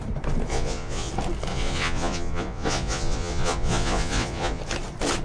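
Plastic wrapping being torn and pulled off a product box, crinkling and crackling in irregular bursts, with the sharpest crackle near the end.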